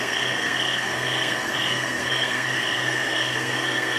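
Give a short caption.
An evening chorus of crickets and other insects.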